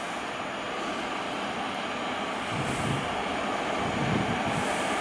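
EP07 electric locomotive hauling a passenger train on its approach, a steady rumble of the locomotive and wheels on rail growing slowly louder.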